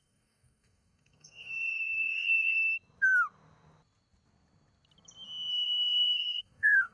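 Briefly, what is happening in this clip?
Male common iora singing.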